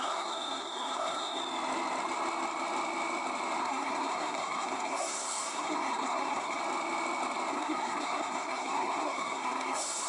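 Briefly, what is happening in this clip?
Benedini TBS Mini RC sound module playing a simulated diesel truck engine through a small speaker, running steadily with a faint wavering high tone over it. Special sounds are triggered over the engine.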